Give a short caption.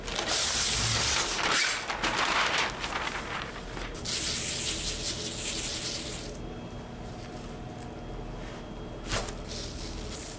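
Aluminium foil crinkling and rustling as foil-wrapped ribs are handled and pressed down on a smoker's metal grate, with scattered small crackles.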